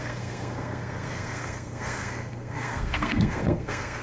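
A steady low hum, with a short cluster of knocks and rubbing about three seconds in: handling noise as the camera is moved.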